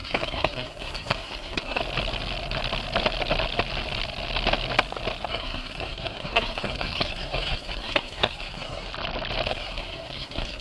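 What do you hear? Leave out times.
Mountain bike riding down rocky singletrack, heard through the rider's camera: steady rolling and wind noise with frequent clicks and rattles as the wheels run over loose stones.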